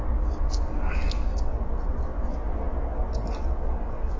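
Small screwdriver backing screws out of a diecast model car's metal chassis: a few light clicks and ticks, grouped around a second in and again just past three seconds.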